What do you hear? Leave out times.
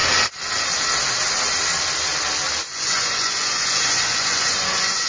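Angle grinder with a cutting disc sawing through granite countertop: a loud, steady hiss of the disc in the stone.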